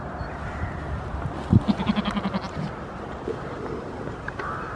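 A goat bleating once, a wavering, quavering call about a second long, near the middle.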